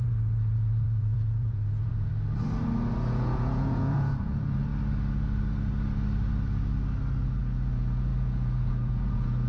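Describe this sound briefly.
Ford Escort Mk1's four-cylinder engine heard from inside the cabin while driving.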